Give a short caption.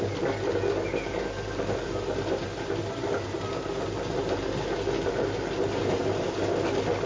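A steady low hum, like an appliance or room tone, with a few faint small clicks.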